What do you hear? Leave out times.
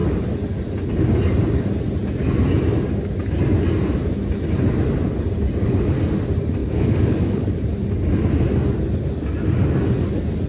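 Freight train of tank cars and covered hoppers rolling past: a steady, loud rumble of steel wheels on rail.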